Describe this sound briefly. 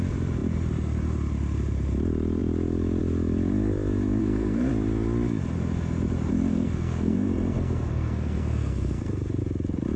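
Off-road dirt bike engine running hard, its pitch rising and falling again and again as the rider opens and closes the throttle along a tight trail, with occasional knocks from the bike over rough ground.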